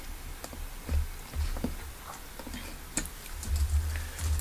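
Computer keyboard keys tapped in scattered, irregular keystrokes, with a few dull low thumps beneath.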